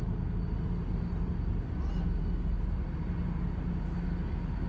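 Steady low drone of the standing passenger train's idling diesel power.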